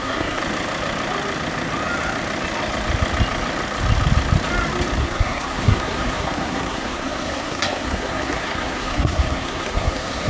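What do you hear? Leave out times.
Cars idling faintly while they wait at lowered level-crossing barriers, with a faint steady high hum throughout.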